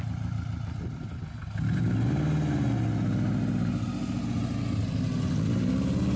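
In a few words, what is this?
car engine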